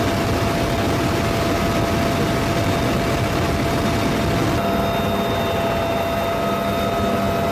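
UH-1Y Venom twin-turboshaft helicopter in flight: a loud, steady rotor and engine rush with a constant whine running through it. The tone mix shifts slightly about halfway through. No gunfire is heard.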